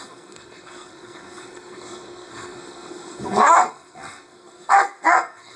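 Dog play-fighting: low growling, then three loud barks, the first longer at about three and a half seconds in and the last two in quick succession near the end.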